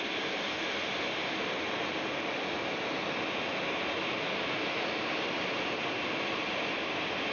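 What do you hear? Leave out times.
Jet engine noise from a Boeing 737-800 airliner's two CFM56 turbofans as it comes in to land: a steady, unchanging sound with a strong high hiss.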